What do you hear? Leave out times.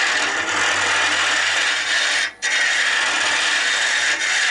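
A 6mm carbide cutter on an arm-mounted hollowing tool cutting the inside of a wooden hollow form spinning on a lathe: a loud, steady scraping hiss as wood is taken away.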